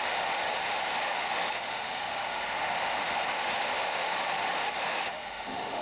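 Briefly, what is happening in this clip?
Philips D1835 Compass shortwave radio hissing with static between stations as the band is scanned.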